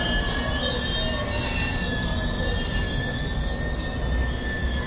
C. Ignacio Rayón, Obregon, León, Gto., Mexico - Tortillería “El Globo” grabada desde la cuadra de enfrente y una Combi pasando al final.
Tortilleria "El Globo" was recorded from the block in front and a Combi passed by at the end of the recording.
I made this recording on june 5th, 2022, at 8:14 p.m.
I used a Tascam DR-05X with its built-in microphones and a Tascam WS-11 windshield.
Original Recording:
Type: Stereo
Esta grabación la hice el 5 de junio de 2022 a las 8:14 horas.